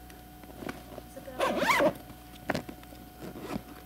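Zipper on a clear plastic bag being zipped shut: one quick, faint pull a little over one and a half seconds in, with a few soft clicks and rustles of the bag around it.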